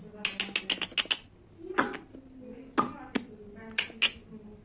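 Sharp clicking and light jingling from a kitten's collar necklace as it paws and bites at it. A quick run of about six clicks comes first, then single clicks roughly a second apart.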